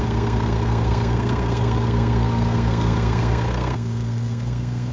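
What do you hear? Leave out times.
Engine of a heavy work machine running at a steady speed with an even, unchanging drone.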